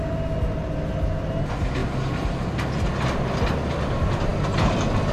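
Fendt Vario tractor running under way, towing a loaded round-bale trailer whose frame rattles and clanks. From about one and a half seconds in, irregular knocks come every half second to a second over the steady rumble.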